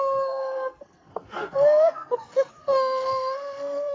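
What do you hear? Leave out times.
A man's stifled laughter.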